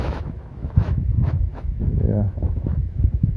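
Phone microphone rubbing and knocking against clothing, an uneven low rumbling handling noise, with a short bit of a voice about halfway through.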